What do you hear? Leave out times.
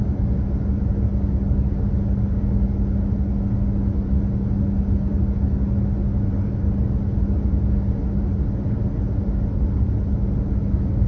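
Steady low rumble of a container ship's machinery heard aboard, with a constant hum.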